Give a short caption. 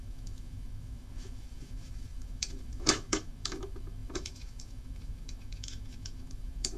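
Steel screwdriver tips scraping, clicking and ticking against a seized bearing and small gear on a Shimano Stradic spinning-reel shaft as they pry at it.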